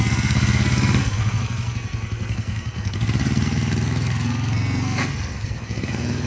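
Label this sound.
motorcycle engine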